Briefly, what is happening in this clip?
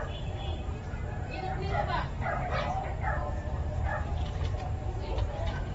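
Chickens clucking in the background, in short scattered calls, with a few light clicks from the wiring being handled.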